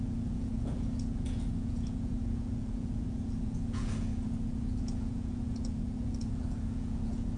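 Steady low hum with room noise, broken by a few faint clicks of a computer mouse as the on-screen sliders are dragged.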